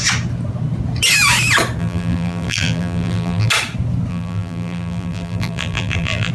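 Budgerigar chirping: a few short, sharp chirps and one longer, wavering call about a second in, then a quick run of faint clicks near the end.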